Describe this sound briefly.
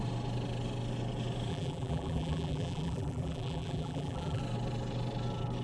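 End lap sander's motor humming steadily with the sandpaper disc spinning.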